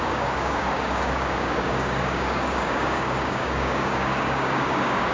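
A steam-hauled train approaching from a distance, its low rumble rising slightly near the end over a steady rushing background noise.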